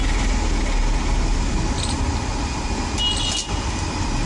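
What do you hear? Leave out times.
Steady road traffic noise with scattered sharp clinks and knocks.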